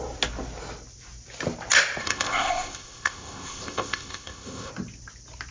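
Scattered clicks and knocks of a ProPress pipe press tool being handled and its jaw set onto a copper pipe fitting, with one sharp, loud click about one and a half seconds in. The tool's motor does not run.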